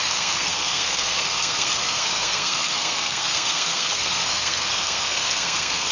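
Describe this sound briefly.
Steady rain falling: an even hiss with a fine patter of drops.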